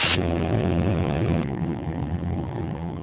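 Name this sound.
static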